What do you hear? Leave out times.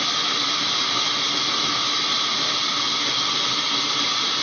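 Large vertical band saw running and ripping a red mahogany plank lengthwise into thin strips: a steady sawing hiss with several held tones in it, unbroken throughout.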